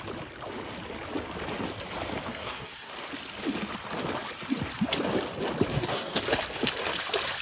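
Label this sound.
splashing water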